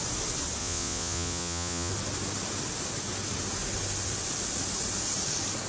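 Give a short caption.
Heavy rain pouring down.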